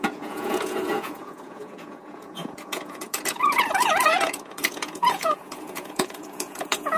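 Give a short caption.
Steel bowls and a ladle clinking and knocking against each other as marinated fish is handled.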